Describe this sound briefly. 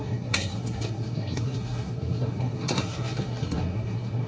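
A spoon stirring in an aluminium cooking pot, clinking and knocking against the pot's sides at irregular moments, over a steady low hum.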